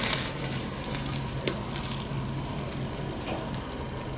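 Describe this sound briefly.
Dry loose-leaf sencha shaken from a paper packet onto a wooden spoon.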